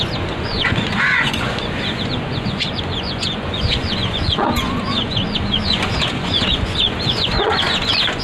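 Chickens calling: a steady run of short, high peeps that fall in pitch, about three a second, with a few lower clucks about one and a half seconds in and again near the end.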